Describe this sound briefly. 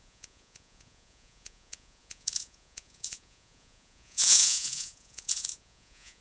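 Pixie crystals, tiny glass rhinestones, are shaken out of a small plastic bottle onto a plastic triangle tray. Scattered light clicks come first.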